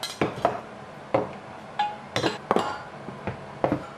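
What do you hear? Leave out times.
A metal tin and its metal lid clinking and tapping on a kitchen benchtop as they are handled.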